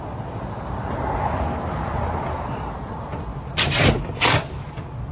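Cordless drill driving a roofing screw through a used tin roof panel into an old screw hole: a steady whir for the first few seconds, then two short, loud bursts about four seconds in.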